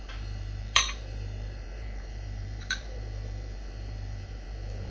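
Metal spoon stirring cornflour and water in a small glass bowl, with two sharp clinks of spoon against glass, about a second in and again near three seconds, over a steady low hum.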